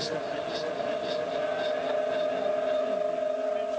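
Stadium crowd ambience under a steady hum of several held tones that do not change in pitch.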